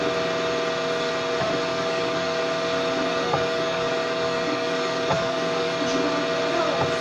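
Homemade 3D printer's stepper motors whining steadily as it prints slowly, the tone breaking briefly with a small tick every couple of seconds.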